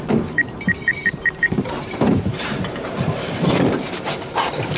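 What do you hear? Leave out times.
Treadmill control panel beeping.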